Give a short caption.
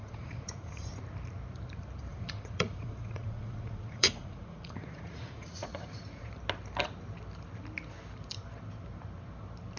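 Close-up chewing and mouth sounds of a person eating a leftover meal of chicken and baked potato, with scattered sharp clicks of a fork against the plate.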